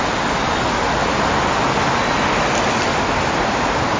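Steady road-traffic noise from a city street, an even rumble with no distinct events.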